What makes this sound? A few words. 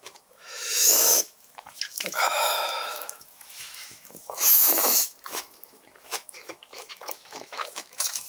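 noodle slurping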